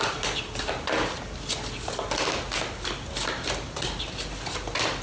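A deck of oracle cards being shuffled and handled by hand: faint, irregular soft flicks and rustles of card stock, several a second.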